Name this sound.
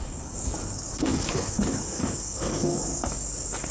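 insects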